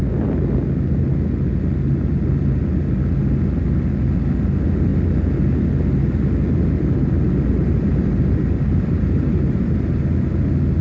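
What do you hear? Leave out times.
On-board noise of a low-flying aircraft.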